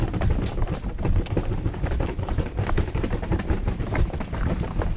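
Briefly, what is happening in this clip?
Walking with a handheld camera: footsteps and handling rub, with a steady rumbling clatter and many small knocks.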